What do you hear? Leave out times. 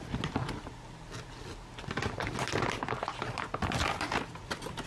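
Crinkling of a clear plastic ration pouch holding rehydrated freeze-dried rice as it is handled and opened, with small scattered clicks.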